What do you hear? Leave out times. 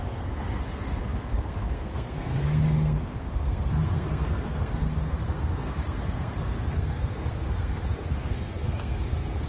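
Outdoor roadside ambience: a steady low rumble of wind and traffic.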